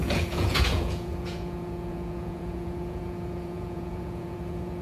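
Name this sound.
train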